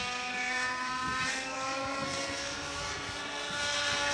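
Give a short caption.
Radio-controlled model helicopter flying, its rotor and drive giving a steady tone that slowly rises and falls in pitch as it manoeuvres.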